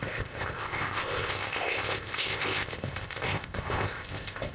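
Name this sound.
plastic packaging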